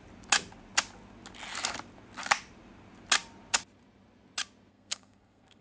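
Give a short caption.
Plaubel Makina 67's leaf shutter being fired again and again, with the camera handled between shots.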